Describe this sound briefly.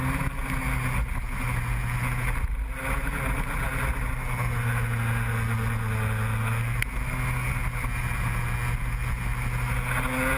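Racing engines running hard, their pitch rising and falling as they rev up and down. More than one engine can be heard at once, and a steadier engine tone holds through the later part.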